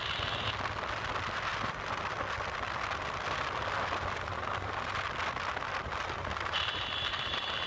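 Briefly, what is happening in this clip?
Wind rushing over the microphone and a motorcycle running at road speed.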